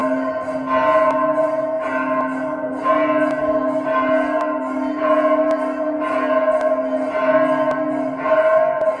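Bells rung repeatedly, a fresh stroke about once a second, each ringing on into the next, with faint quicker high ticks over them.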